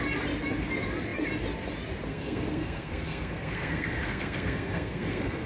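Indian Railways covered freight wagons rolling past close by: a steady, loud rumble of steel wheels on the rails, with a few short clacks.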